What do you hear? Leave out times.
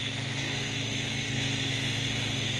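Syma X1 quadcopter's small electric motors and propellers whining, heard close up from the camera strapped to the drone, the pitch dipping and rising again and again as the throttle changes.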